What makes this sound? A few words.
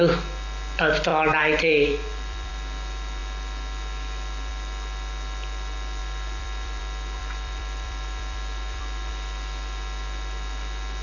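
mains hum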